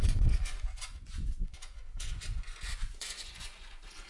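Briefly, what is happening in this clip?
Acrylic scoring cutter drawn again and again along a plexiglass sheet against a clamped straightedge, making repeated scraping strokes to score it for snapping.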